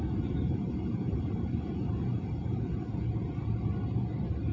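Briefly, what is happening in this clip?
Boeing 777 cabin noise heard from inside while taxiing: the GE90 engines at low taxi power give a steady low rumble and hum, with no change in level.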